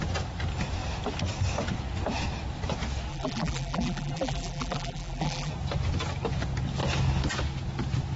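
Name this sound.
footsteps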